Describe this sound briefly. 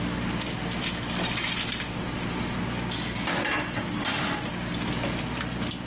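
Cooking sounds: a utensil clinking, knocking and scraping against a pan of pasta in sauce.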